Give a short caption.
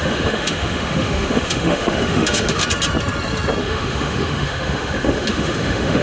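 Ride in a small electric car: a steady motor whine in several tones over a continuous low road and tyre rumble.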